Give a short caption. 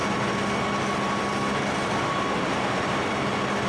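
Ship's engine-room machinery running: a loud, unchanging rumble with a steady high whine and a low hum held throughout.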